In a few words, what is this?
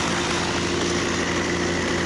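chainsaw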